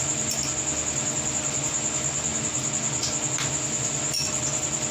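A steel spoon clinking lightly against a glass mug a few times while soaked basil seeds are spooned in, the sharpest clink about three and a half seconds in and another just before five. A steady, high, pulsing chirring runs underneath.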